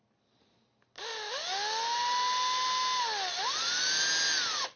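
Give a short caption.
Cordless drill boring small holes through a 3D-printed PLA/PHA plastic part. A few short clicks come first.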